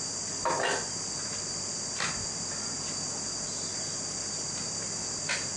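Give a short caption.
Spin mop's plastic head knocking on a tiled floor: a few short sharp knocks.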